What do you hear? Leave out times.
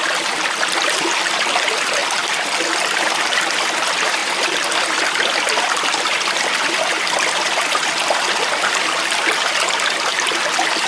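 Babbling brook: water flowing over stones in a steady rush.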